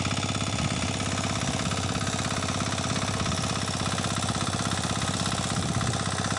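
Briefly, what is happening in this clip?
A Kama 9 hp single-cylinder diesel engine on a power weeder runs steadily under load as the machine works through wet paddy soil. It makes an even diesel chugging at a constant level throughout.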